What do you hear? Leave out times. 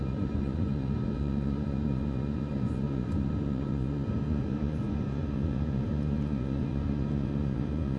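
Airbus A319 cabin noise beside its CFM56 turbofan engine while the airliner climbs out after takeoff: a steady deep rumble of engine and airflow, with several steady high tones over it.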